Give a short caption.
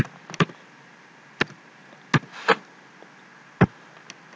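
Computer keyboard keys pressed one at a time as a short word is typed: five sharp, separate clicks with uneven gaps.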